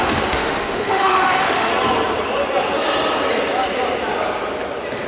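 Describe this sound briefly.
Futsal match in an echoing sports hall: the ball thuds off feet and floor against a constant murmur of voices.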